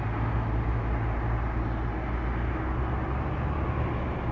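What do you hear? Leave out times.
Jet engine noise from Azul Airbus A320neo airliners with CFM LEAP-1A turbofans: a steady low rumble through the landing.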